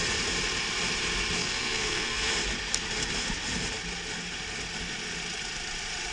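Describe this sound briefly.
Onboard sound of a rental go-kart at racing speed: its engine running steadily, heard as a continuous mechanical rattle and buzz from the vibrating chassis, with no big rises or drops.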